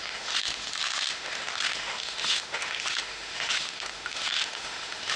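Footsteps on loose gravel and rock, an uneven series of scuffs and crunches as people climb a rocky path.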